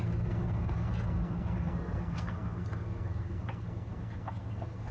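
An engine idling steadily, a low even hum, with a few faint clicks over it.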